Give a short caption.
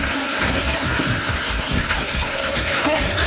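Toilet flushing.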